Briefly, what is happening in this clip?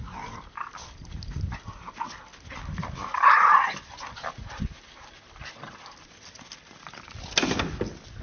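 Dogs playing in snow.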